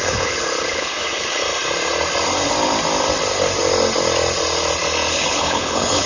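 The 2 hp electric motor of a borewell pump lifting machine running steadily as it turns the drum, hauling the pump's pipe and cable up out of the borewell.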